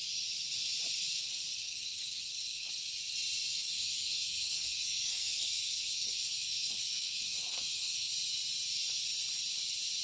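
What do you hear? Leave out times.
Steady high-pitched insect chorus over a wild boar sow and her newborn striped piglets rooting in dry leaves and soil, giving scattered small clicks and rustles.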